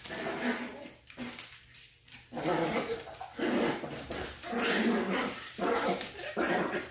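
Small dog growling in repeated bursts as she bites and shakes a plush toy, agitated and taking it out on the toy.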